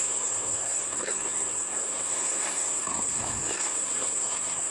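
Steady high-pitched drone of insects in swampy vegetation, one unbroken shrill tone with a few faint ticks.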